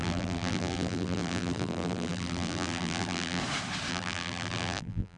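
Jet engines of a Ryanair Boeing 737-800 running at high power as the airliner speeds along the runway: a loud, steady roar. It cuts off abruptly about 4.8 seconds in, leaving gusty wind buffeting the microphone.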